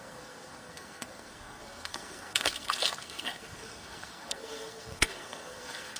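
Brief splashing and sloshing of lake water at the shore's edge about two and a half seconds in, as hands work at the water's surface. A single sharp click follows about two seconds later.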